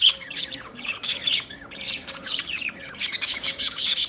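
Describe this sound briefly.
Many small birds chirping and tweeting at once, a dense chorus of short calls.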